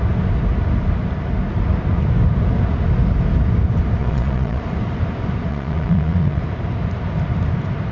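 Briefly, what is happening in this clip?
Strong wind buffeting an outdoor camera microphone: a loud, steady low rumble that swells and eases.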